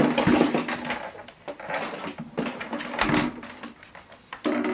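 Handling noise as a soundbar is turned and slid over a tabletop: rubbing and scraping, with a couple of sharp knocks about two and three seconds in.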